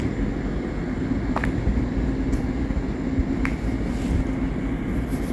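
Steady low rumble and hum of a train, with two brief faint high chirps about one and a half and three and a half seconds in.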